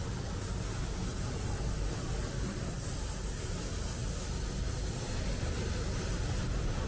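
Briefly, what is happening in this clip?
A loud, steady machine noise, a deep rumble under an even rushing hiss, that runs without change.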